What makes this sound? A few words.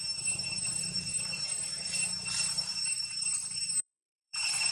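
insects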